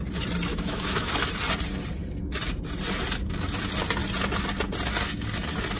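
Aluminium foil wrapper crinkling and rustling as it is handled, a dense run of small crisp crackles.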